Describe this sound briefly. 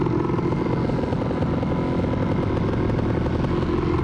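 Single-cylinder two-stroke engine of a 1985 Yamaha Tri-Z 250 three-wheeler running under way at a steady, even pitch.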